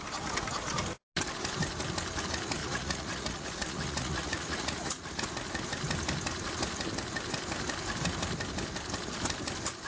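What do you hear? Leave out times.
Vintage stationary engines running, heard as a series of short clips of different engines that cut abruptly from one to the next. The last is a green Lister stationary engine.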